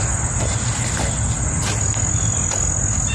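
Outdoor insect chorus, a steady high-pitched trill that holds without a break, with a few faint ticks, the clearest near the end.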